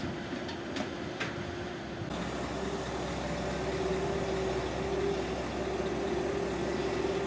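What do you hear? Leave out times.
Caterpillar 312D L excavator's diesel engine running steadily with a constant hum as the machine digs and swings loads of dirt.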